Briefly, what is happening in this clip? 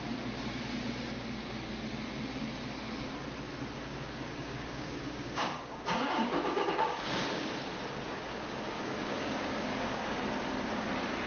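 Detroit Diesel DD15 inline-six diesel engine running steadily on a test stand, a used engine that the seller says runs excellent.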